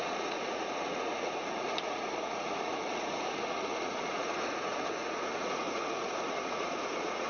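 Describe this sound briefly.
Canister camp stove burner running with a steady hissing rush of gas flame.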